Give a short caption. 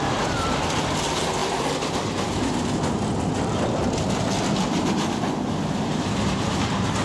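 Schwarzkopf steel looping roller coaster train running along the track and through the loop.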